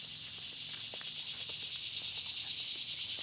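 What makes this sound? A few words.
insects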